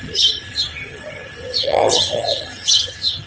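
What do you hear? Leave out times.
Birds chirping.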